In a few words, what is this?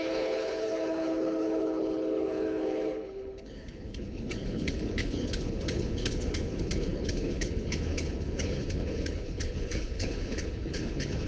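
train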